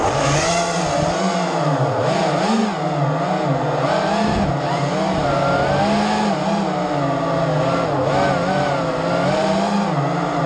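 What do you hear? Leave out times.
FPV racing quadcopter's brushless motors heard through its onboard camera: a loud buzzing whine that rises and falls in pitch continually with the throttle as it flies low and fast.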